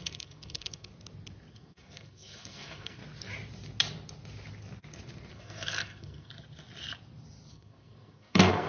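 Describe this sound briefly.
Intermittent scrapes, rustles and knocks of gloved hands working at the underside of a motorcycle engine.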